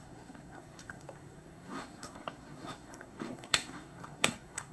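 A man chewing a mouthful of Boo Berry cereal with milk, with faint crunching that picks up about two seconds in. A couple of sharper clicks of a metal spoon against the bowl come past the middle.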